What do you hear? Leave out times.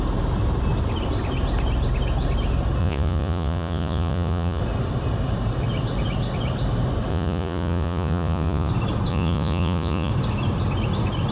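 A small songbird chirping in several bouts of quick repeated high notes, over a steady low rumble of outdoor background noise.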